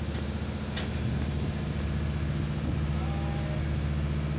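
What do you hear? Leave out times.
A large engine idling steadily, giving a low, even drone, with a few faint clicks.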